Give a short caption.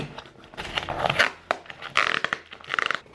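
Cardboard shipping box being torn open by hand: packing tape ripping and cardboard flaps crunching and tearing in a series of short, irregular rips.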